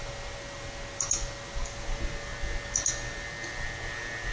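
Computer mouse clicking: two quick pairs of clicks about two seconds apart, with a faint steady whine underneath.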